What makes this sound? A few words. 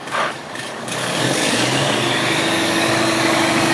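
truck engine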